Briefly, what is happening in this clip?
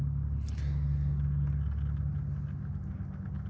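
Low, steady hum of a bass boat's electric trolling motor, stepping up and down and growing louder.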